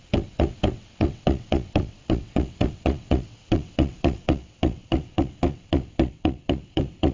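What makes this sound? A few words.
hammer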